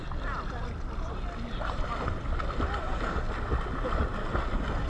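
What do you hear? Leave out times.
Sea water splashing and sloshing close by as swimmers move through it, with a low wind rumble on the microphone.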